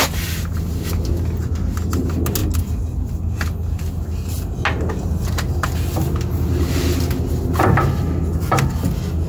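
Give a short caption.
Small metallic clinks, knocks and scrapes of a power steering pump and its hoses being handled and worked up through a truck's chassis.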